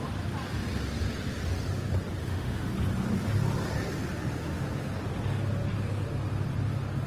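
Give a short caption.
Busy city street traffic.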